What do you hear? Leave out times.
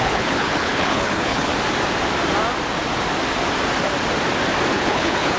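Iguazu Falls' waterfalls pouring into the river gorge: a loud, steady, unbroken rushing of falling water.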